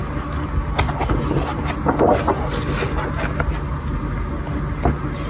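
Glossy pages of an oversized Absolute Planetary hardcover being turned by hand: faint paper rustles and handling sounds, with a louder rustle about two seconds in and a sharp tick about five seconds in.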